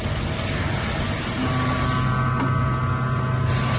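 Mazak FH-4800 horizontal machining center running with flood coolant: a steady hiss of coolant spray over the machine's hum, with a set of steady humming tones coming in about one and a half seconds in and a single click about halfway through.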